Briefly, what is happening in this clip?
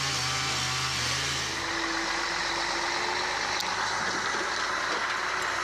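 Engines of tree-moving machinery running.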